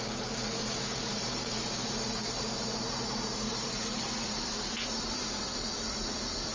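Water running steadily from a handheld shower head into a bathtub, a continuous hiss with a faint low hum under it. A light knock comes about five seconds in.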